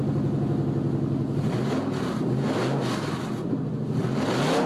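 Nissan Titan's 5.6-litre V8 running loud on open Stillen headers with no exhaust fitted, idling and then revved several times from about one and a half seconds in, the pitch climbing and falling with each blip of the throttle.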